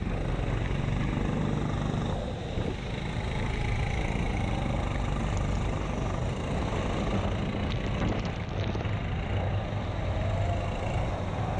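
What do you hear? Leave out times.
Racing kart engine running hard at speed, heard from on board the kart, with a few brief dips as it comes off the throttle.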